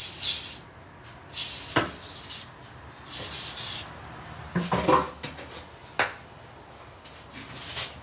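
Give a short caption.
Aerosol can of Easy-Off BBQ grill cleaner spraying in long hisses with short breaks onto a greasy steel grease tray, with knocks and clanks of the tray and can in a stainless-steel sink.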